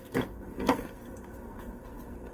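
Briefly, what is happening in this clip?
Small dog chewing and lapping up bits of cooked pork fed from a hand.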